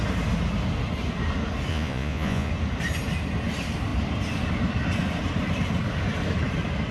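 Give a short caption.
Florida East Coast Railway freight train's autoracks and boxcars rolling past at close range: a steady, loud rumble of steel wheels on rail.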